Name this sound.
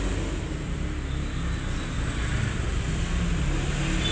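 background noise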